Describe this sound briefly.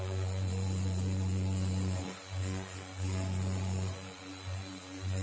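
Yokiji KS-01-150-50 electric random orbital sander running against a car body panel, a low machine hum that swells and fades as the pad is pressed and moved across the panel.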